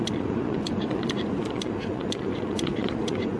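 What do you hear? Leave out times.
Steady road and engine noise inside a moving car's cabin.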